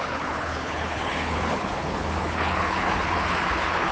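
Steady road traffic noise with low rumble, growing a little louder and brighter about two and a half seconds in as a vehicle passes.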